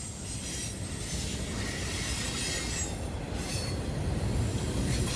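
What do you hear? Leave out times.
Double-stack intermodal freight cars rolling past: a steady low rumble of wheels on rail, with high-pitched wheel flange squeal at several pitches coming and going as the wheels grind against the rail on the curve.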